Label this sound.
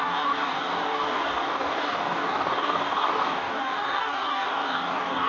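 helicopter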